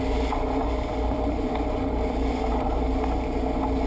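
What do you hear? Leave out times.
Motorboat running at speed, heard from a camera mounted low on the side of the hull: a steady engine drone with wind rumbling on the microphone and water rushing past.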